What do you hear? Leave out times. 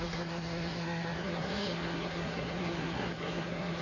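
Light aircraft engine running at a steady cruise in flight, a constant drone with a strong low hum, with wind noise over the microphone.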